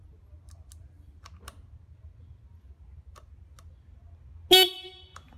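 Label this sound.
motorcycle horn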